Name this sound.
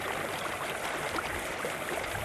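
water leak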